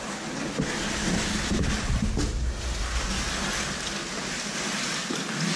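Cardboard box being handled on a tile floor: continuous rustling and scraping, with a few sharp knocks between about a half and two and a half seconds in.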